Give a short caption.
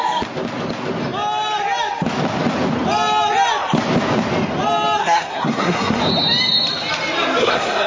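A handball bouncing and being handled on a sports-hall floor, with brief high shoe squeaks and players' and spectators' shouts and voices echoing in the hall.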